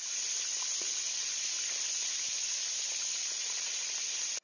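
Raw chicken pieces frying in hot oil, a loud, steady sizzle that starts as the chicken goes into the oil and cuts off suddenly near the end.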